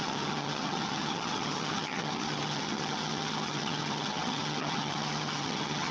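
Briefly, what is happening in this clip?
Steady fan-like rushing noise.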